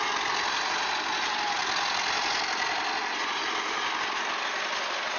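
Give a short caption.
Diesel engine of a DT-75 crawler tractor, taken from a combine harvester, running steadily as the tractor crawls through mud on its tracks.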